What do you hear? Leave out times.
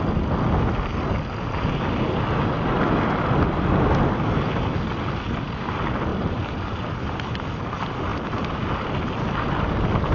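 Mountain bike descending a dirt and rock trail at speed: a steady rush of wind over the camera microphone mixed with the rumble and rattle of the tyres and bike over the rough ground.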